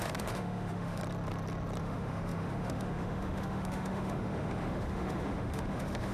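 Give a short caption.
Engine of the vehicle carrying the camera, driving up a steep narrow road.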